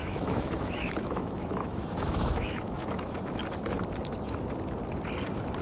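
European starlings feeding on seed and peanuts in snow close to the microphone: scattered light pecking taps and rustles over a steady outdoor hiss, with a louder low whoosh about two and a half seconds in.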